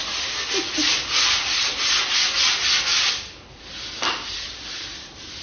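Sanding block rubbed by hand over a dried plaster drywall patch, light back-and-forth strokes at about three a second, blending the patch flat. The sanding stops about three seconds in, and a single sharp click follows about a second later.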